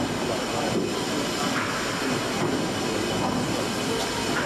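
Worthington-Simpson inverted vertical triple-expansion steam engine running slowly in steam: a steady mechanical rumble from its moving rods and crossheads, with a faint regular knock about once a second.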